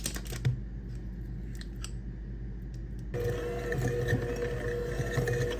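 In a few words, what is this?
hand mixer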